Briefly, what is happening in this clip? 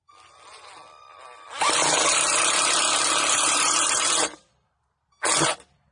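Cordless drill driving a screw.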